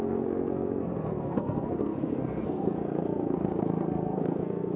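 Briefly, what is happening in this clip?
Go-kart engine heard from the driver's seat during a race, its pitch climbing and falling again and again as the kart speeds up and slows into corners, with a few brief knocks.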